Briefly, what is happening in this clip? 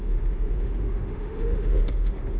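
Wind rumbling on a handlebar-mounted camera's microphone as a bicycle rides along, with tyre and road noise and a few short knocks.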